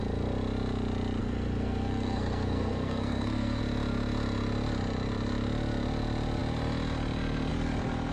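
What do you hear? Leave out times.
ATV engine running as the quad drives through snow.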